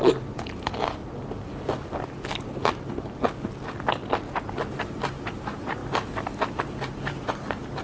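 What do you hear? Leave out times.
Close-up chewing of a Vietnamese fresh spring roll in rice paper.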